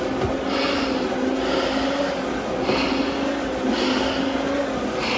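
Hard breathing through a firefighter's SCBA facepiece and regulator: a rush of air with each breath, about once a second, under heavy exertion from climbing.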